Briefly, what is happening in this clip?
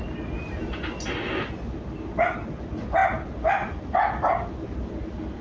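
Strong wind buffeting the microphone with a steady low rumble on a ship in a rough sea.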